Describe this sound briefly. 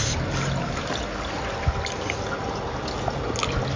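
Close-up eating sounds: wet chewing and mouth noises over boiled lamb and taro, with a few sharp clicks of a metal fork on the plate.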